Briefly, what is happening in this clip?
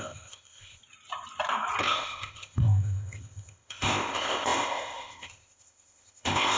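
Dishes, pots and pans clattering and clinking as they are washed by hand at a sink, in irregular bursts with short pauses between them.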